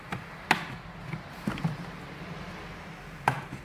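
Plastic back-cover clips of a Samsung Galaxy Tab A 10.1 tablet snapping loose one after another as a pry tool works around the edge: a series of sharp clicks, the loudest about a second in and near the end.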